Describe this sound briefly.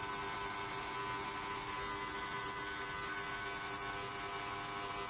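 A 40 kHz, 100 W ultrasonic cleaner running with water in its tank gives a steady buzzing hum of several fixed tones.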